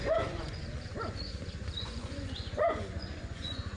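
A dog barking in short yips, three times, the last and loudest about three seconds in, over a steady low rumble.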